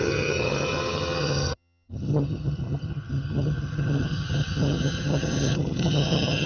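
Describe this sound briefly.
1989 Yamaha PW50's 49cc two-stroke single-cylinder engine revving up and down as the minibike is ridden, in several clips joined by abrupt cuts.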